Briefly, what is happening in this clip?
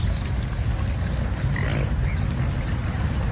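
Riverside ambience: a steady low rumble with a few short, faint high bird chirps and whistles.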